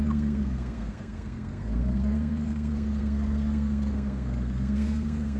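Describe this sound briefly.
Jeep Wrangler engine revving in repeated surges, its pitch rising and falling as the vehicle pushes through icy water.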